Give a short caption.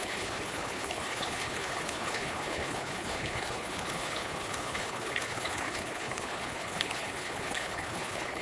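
Steady rain falling, with scattered drops ticking close by.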